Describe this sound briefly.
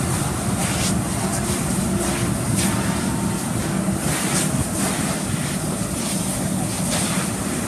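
Steady rushing hiss of a fire hose stream spraying onto a burning car, with a vehicle engine running underneath.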